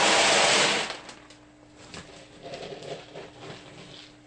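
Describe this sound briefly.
Wood pellet bedding poured from a plastic cup into an empty hard-plastic kiddie pool.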